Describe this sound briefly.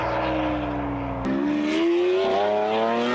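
Lamborghini Aventador's V12 through a straight-piped Akrapovič exhaust.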